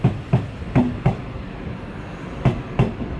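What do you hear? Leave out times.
Taiwan Railways EMU500 electric multiple unit passing, its wheels knocking over rail joints in quick pairs of clicks (clickety-clack) over a steady rolling rumble.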